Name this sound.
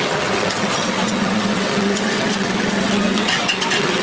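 engine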